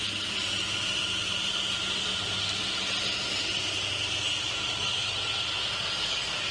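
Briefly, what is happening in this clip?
Diesel freight train approaching and passing.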